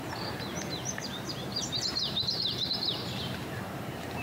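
A songbird sings one rapid, jumbled phrase of short high falling chirps, lasting about three seconds and loudest around two to three seconds in. Steady background noise runs under it.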